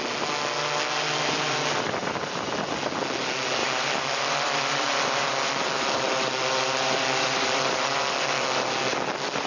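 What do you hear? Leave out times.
Radio-controlled model aircraft in flight.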